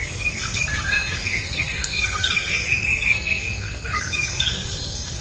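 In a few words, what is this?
bird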